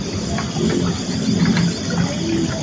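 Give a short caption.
Insects chirring in the evening, with a low hum that comes and goes and a few faint ticks.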